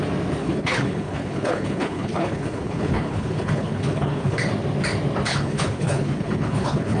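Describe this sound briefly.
Indesit IDC8T3 8 kg condenser tumble dryer running mid-cycle: a steady motor and drum hum, with irregular sharp clicks and knocks from the load tumbling in the drum.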